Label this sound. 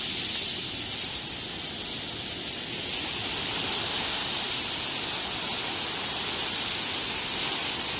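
surf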